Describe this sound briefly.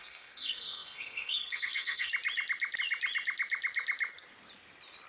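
Lovebirds chirping in high, rapid runs.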